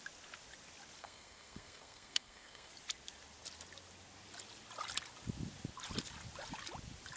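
People working barefoot in wet paddy mud among rice plants: scattered sharp clicks and light rustling, then a run of soft low thuds and squelches in the last couple of seconds as feet and hands move through the mud.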